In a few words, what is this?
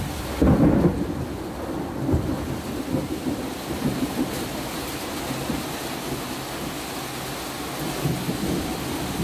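thunderstorm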